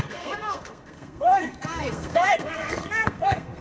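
Short shouted calls and voices from basketball players and people courtside, in brief rising-and-falling bursts about once a second, with a few faint knocks between them.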